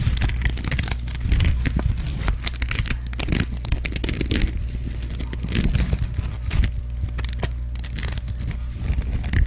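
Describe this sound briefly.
Fingernails rapidly scratching and tapping a black textured pad held right against a condenser microphone, a dense, irregular stream of crackly scratches and ticks.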